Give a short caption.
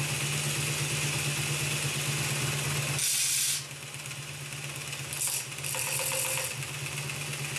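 Small electric motor driving a narrow sanding belt over a small-wheel belt grinder attachment.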